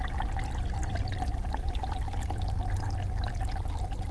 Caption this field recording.
no snow today, but autum cold wind breaze and a little sun. within the green sandy grass of the plain ski slope a small water stream, soundmap international, social ambiences/ listen to the people - in & outdoor nearfield recordings